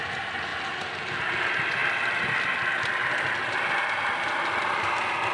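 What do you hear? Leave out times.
OO gauge model train running: the locomotive's electric motor and gears whirring and the wheels running on the track, continuous throughout.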